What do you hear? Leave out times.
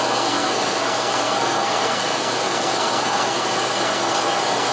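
Milling machine running.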